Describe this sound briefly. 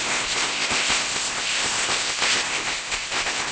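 Compressed-air spray gun hissing steadily as it blasts a cleaning mist over a CV axle joint. A few faint clicks and scrapes of a hand tool on the grease-packed joint in a vise come first.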